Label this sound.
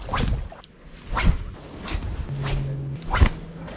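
wind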